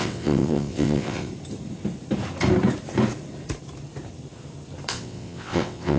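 Printed paper inner sleeve and glossy photo inserts of a vinyl LP being handled and turned over: soft paper rustles and a scattering of short clicks and taps, about eight in all.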